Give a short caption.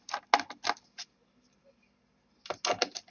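Hand screwdriver driving screws into a laptop's plastic bottom cover.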